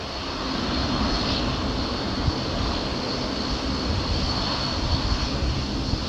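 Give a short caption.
Jet airliner engines running, a steady high whine over a broad rushing noise.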